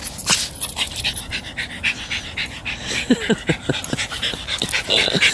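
Small dogs panting and moving about in dry dirt and pine needles while playing for a stick, with a sharp click under half a second in and a few short, falling vocal sounds from a dog about three seconds in.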